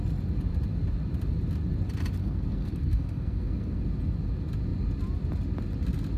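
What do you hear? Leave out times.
Steady low rumble of cabin noise inside an Airbus A320neo on final approach, the engines and the airflow over the wing heard from a window seat.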